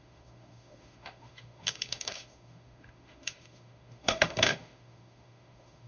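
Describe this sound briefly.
Handling noise of hand bow-making.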